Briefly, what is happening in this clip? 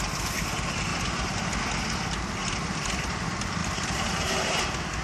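Steam engine driving a sawmill's circular saw through a log: a steady, dense mechanical clatter of the engine and saw rig.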